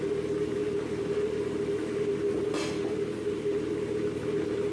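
Steady hum of a running kitchen appliance, with a single sharp click a little under three seconds in.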